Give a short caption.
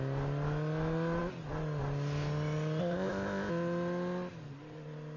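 Motorcycle engine accelerating through the gears.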